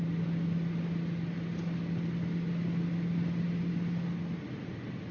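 Inside the cabin of a 2003 BMW E39 540i cruising at about 90 mph: steady road and wind noise with a steady drone from its 4.4-litre V8. The drone drops away about four and a half seconds in.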